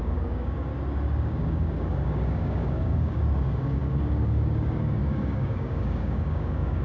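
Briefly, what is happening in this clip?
Bus running on the road, its engine and drivetrain making a really loud noise.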